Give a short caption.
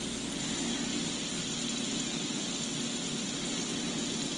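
Steady, faint hiss of butane gas flowing from an inverted refill can into the fill valve of a butane soldering iron as it is refilled.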